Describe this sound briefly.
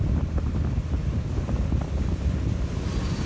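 Boat engine running steadily while the boat is underway, with wind buffeting the microphone.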